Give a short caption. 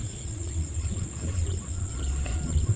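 Wild birds calling in jungle scrub.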